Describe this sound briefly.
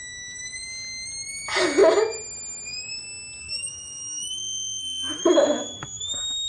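Homemade Morse code practice oscillator sounding a continuous high-pitched beep through its small speaker.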